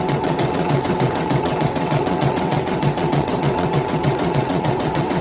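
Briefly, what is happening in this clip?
CNY computerized embroidery machine stitching a design: the needle bar runs at a fast, even rate over a steady motor whine as the hoop steps beneath it, during a test run after repair.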